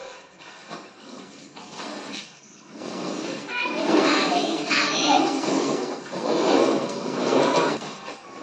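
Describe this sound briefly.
Children playing on plastic ride-on swing cars.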